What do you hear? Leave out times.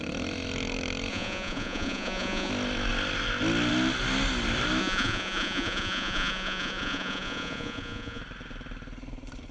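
Dirt bike engine heard from the rider's helmet, revving up and down through two louder stretches of riding.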